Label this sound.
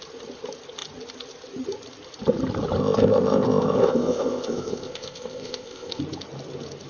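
bubbles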